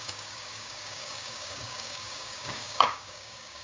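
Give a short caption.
A spoon clicking and knocking against a nonstick pot as butter and chopped onions go into hot oil and are stirred.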